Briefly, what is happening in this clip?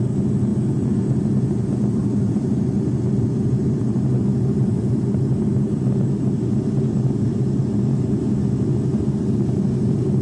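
Steady low drone of an airliner's engines and rushing airflow heard from inside the cabin, picked up on a mobile phone.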